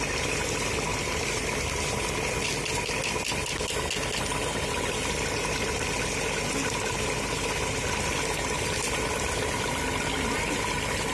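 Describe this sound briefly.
A metal ladle stirs potatoes in tomato gravy in an aluminium pot, with runs of quick clinks and scrapes against the pot. Underneath is a steady sizzling hiss of the pot cooking on the heat.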